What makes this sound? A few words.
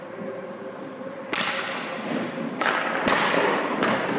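ice skates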